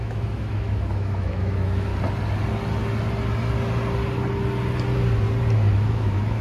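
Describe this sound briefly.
Lamborghini Aventador's V12 engine running at low speed.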